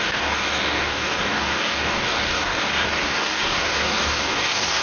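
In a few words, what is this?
fabric rustling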